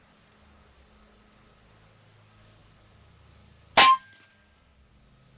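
A single shot from an AGT Vulcan 3 .25-calibre PCP air rifle: one sharp crack about three and a half seconds in, with a brief ring after it.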